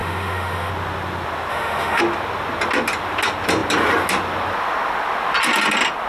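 Sharp metal clanks and knocks from steel smoker doors and racks being shut and handled: a run of separate knocks about one and a half seconds in, then a quick cluster near the end. A low steady hum underneath stops a little past halfway.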